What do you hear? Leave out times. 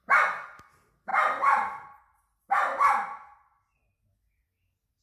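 A dog barking repeatedly.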